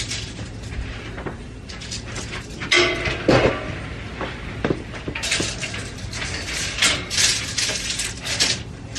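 A tall black metal shelving rack being handled and shifted: two knocks with a short metallic ring about three seconds in, then a run of clicks and rattles.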